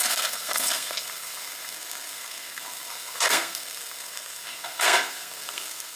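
Hot frying oil crackling and sizzling for a second or two as fried samosas are lifted out in a wire strainer. Then two sharp hits, the second the loudest.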